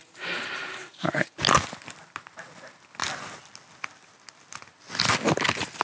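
Half-face respirator being handled and pulled on: scattered rustles and clicks of its rubber straps and plastic cartridges, with a denser burst of handling noise near the end as it goes over the face.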